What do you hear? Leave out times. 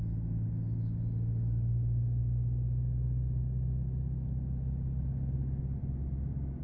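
Car engine and road noise heard from inside the cabin of a moving car.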